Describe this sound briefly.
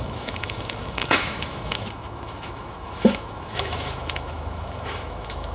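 Wood fire crackling as the ends of log posts char in it.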